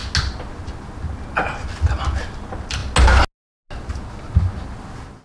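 A rubber breather hose being twisted and worked off its fitting on the valve cover of a Mitsubishi Evo X engine: faint creaking, rubbing and handling, with one louder knock about three seconds in. The hose is stuck on, heat-sealed to the fitting.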